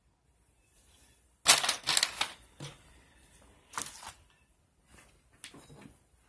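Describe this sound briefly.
Irregular clatter, clicks and rustling as small items are handled and set down on a wooden tabletop, in scattered bursts with quiet gaps between.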